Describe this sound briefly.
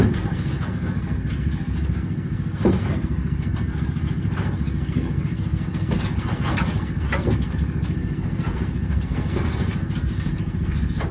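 A steady low mechanical hum, like an idling engine or motor.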